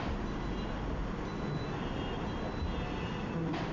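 Steady low background rumble with no speech, and a faint click near the end.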